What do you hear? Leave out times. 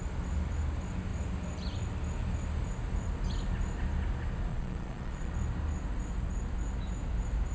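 Steady low outdoor rumble with faint insect chirping.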